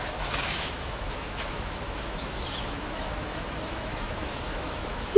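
Outdoor background with a thin, steady, high insect buzz. Near the end, a loud single call cuts in, rising and then falling in pitch.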